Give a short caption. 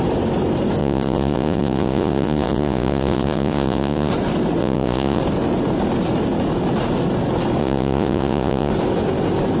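Homemade rail cart under way: its Suzuki 125cc two-stroke engine runs steadily while the steel wheels roll along the rails.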